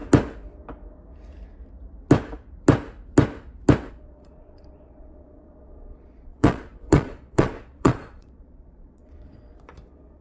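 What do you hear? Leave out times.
Hammer tapping a steel pin punch to drive the roll pin that retains the firing pin in a CZ 97B pistol slide.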